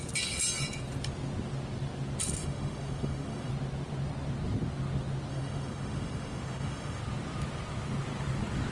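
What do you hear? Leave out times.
Steady low machine hum over an even background rush.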